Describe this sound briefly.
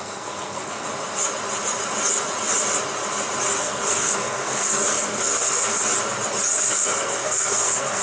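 Valve seat machine's cutter spindling out an old steel valve seat ring from a VR6 aluminium cylinder head.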